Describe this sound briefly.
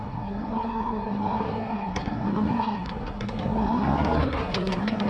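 M113 armoured personnel carrier's Detroit Diesel 6V53 two-stroke V6 diesel running as the tracked vehicle drives.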